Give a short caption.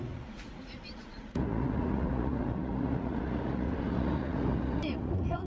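Car road noise heard from inside the cabin while driving at highway speed: a steady low rumble of tyres and engine.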